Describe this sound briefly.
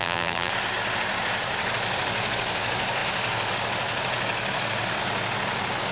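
Two GM G22UB diesel-electric locomotives with EMD two-stroke diesel engines, running under power as they approach and pass close by with a train of wagons.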